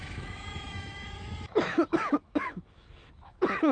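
An electric boat-trailer winch whines steadily. After about a second and a half it gives way to a man coughing hard several times into his shirt, in two bouts. He is recovering from what he calls potentially strep throat.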